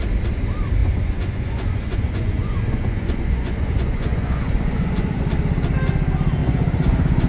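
Go-kart engine running as the kart approaches, its buzz growing louder and clearer in the second half.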